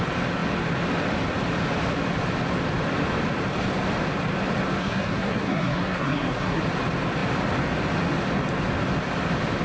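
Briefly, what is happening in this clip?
Steady road and engine noise inside a car's cabin at highway speed.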